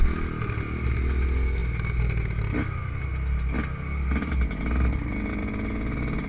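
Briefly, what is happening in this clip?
Yamaha YZ125 two-stroke motocross bike running and revving off-road, the engine rising and falling in pitch several times, with knocks and clatter as it rides over bumps and rough ground.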